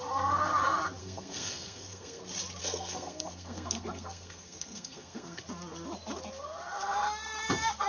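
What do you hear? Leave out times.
Chickens clucking while foraging.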